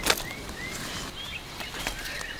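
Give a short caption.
Small birds chirping in short, scattered notes, over occasional sharp snaps and rustles as green beans are picked from the vines and dropped into a plastic basket.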